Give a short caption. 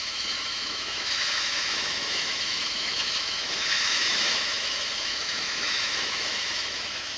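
Small sea waves breaking and washing up the beach.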